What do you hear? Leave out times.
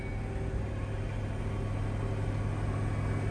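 Case Steiger 9380 Quad Track diesel engine running steadily under load as the tractor climbs a steep slope, heard from inside the cab: a deep, even drone that grows gradually louder.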